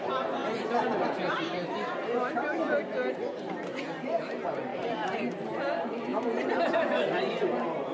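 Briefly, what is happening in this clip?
A congregation chatting and greeting one another, many voices talking over each other at once in a church sanctuary.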